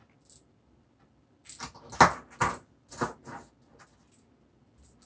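Hard plastic lipless crankbait lures with treble hooks being set down on and picked up from a tabletop: a cluster of clicks and clatter about two seconds in, then a few faint ticks.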